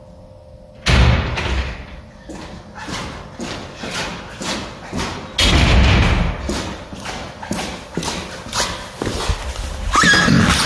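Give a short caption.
Handling and movement noise close to the microphone as a person comes up to the camera.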